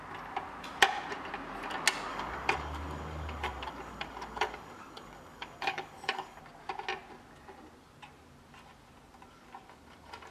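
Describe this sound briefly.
Light metallic clicks and ticks in short, irregular runs as the small bolts of a new automatic transmission oil filter are threaded in by hand on a 2000 Toyota Vitz.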